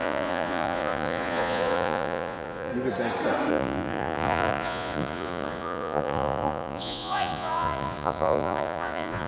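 Basketball bouncing on a hardwood gym floor among players' and onlookers' voices, echoing in a large hall. Near the end come a few short, gliding sneaker squeaks.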